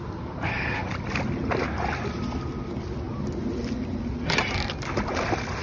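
A hooked carp splashing and thrashing at the water's surface close to the bank, with wind rumbling on the microphone. A few sudden splashes stand out, the loudest a little under four and a half seconds in.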